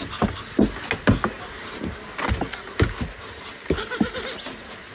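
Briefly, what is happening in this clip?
Baby goat scrambling about on old wooden boards: irregular sharp knocks and scuffs of small hooves on the wood.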